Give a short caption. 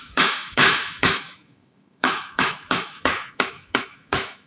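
Knife chopping through a peeled avocado onto a plastic cutting board: eleven sharp taps, four evenly spaced.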